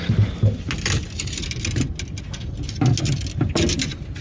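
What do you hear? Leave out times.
Spinning rods and reels rattling and knocking against each other and the rod rack on the boat deck as one rod is pulled out. A steady low rumble comes first.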